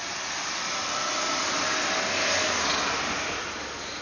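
A road vehicle passing by on the street, swelling to its loudest about two and a half seconds in and then fading away.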